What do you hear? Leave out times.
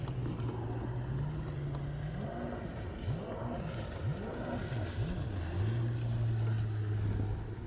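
A boat engine droning steadily at a low pitch.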